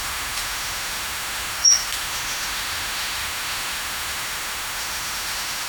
Hong Kong Trail Section, The Peak, Hong Kong - H012 Distance Post
The twelfth distance post in HK Trail, located at the east-northeast side of Pokfulam Reservoir. You can listen to a great number of kinds of birds and a light shower.
港島徑第十二個標距柱，位於薄扶林水塘的東北偏東。你可以聽到豐富的雀鳥種類和微微細雨的聲音。
#Bird, #Plane, #Dog, #Bark, #Crow, #Rain
香港 Hong Kong, China 中国